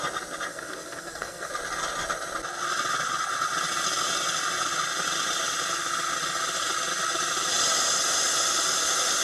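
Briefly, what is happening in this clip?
Compressed-air blow gun blowing out power-steering hoses to purge the leftover old fluid and dirt.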